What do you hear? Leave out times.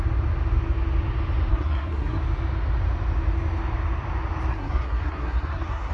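Jet airliner engines rumbling as the aircraft passes.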